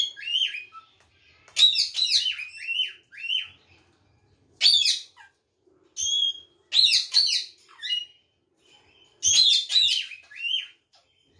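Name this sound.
parakeet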